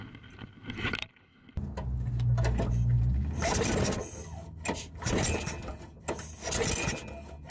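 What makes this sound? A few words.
lawn mower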